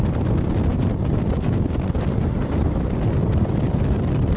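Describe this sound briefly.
Strong wind buffeting the microphone held out of the open door of a fast-moving train, a loud steady rush with the train's running noise underneath.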